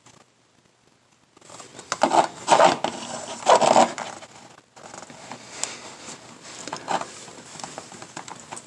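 Plastic blister pack and cardboard backing card of a diecast car being handled: a few loud crinkles and scrapes, then lighter rustles and small clicks.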